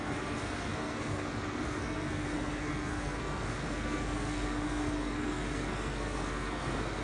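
Automatic film lamination machine running: a steady mechanical noise with a steady hum that drops out briefly about five and a half seconds in.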